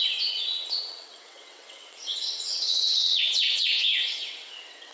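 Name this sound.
songbird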